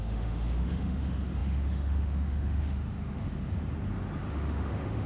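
A car on the move: steady low rumble of engine and tyres on the road.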